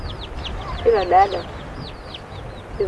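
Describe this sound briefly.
Chicks peeping in a steady stream of short, high, falling chirps, with a hen clucking now and then.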